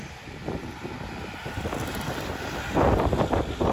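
Outdoor street noise: wind buffeting the phone's microphone over a low rumble of traffic, rougher and louder about three seconds in.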